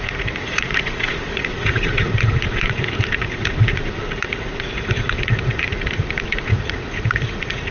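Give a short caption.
Rain pattering on a GoPro's waterproof housing.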